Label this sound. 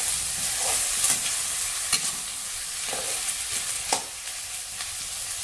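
frying meat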